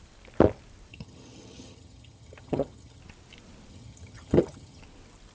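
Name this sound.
drinking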